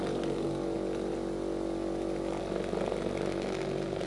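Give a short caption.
Vibratory tumbler running: a steady electric motor hum with the continuous hissing rattle of fine granular media churning around small brass stove parts to polish them.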